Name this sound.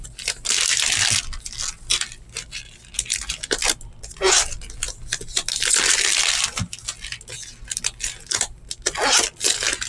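card pack wrapper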